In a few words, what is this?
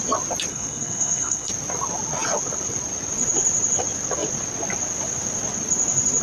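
cricket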